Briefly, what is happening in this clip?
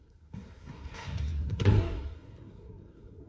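An interior door being opened and gone through, with a few footsteps.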